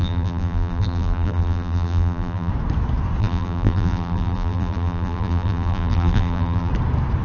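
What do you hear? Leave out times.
Wind rumbling on the microphone.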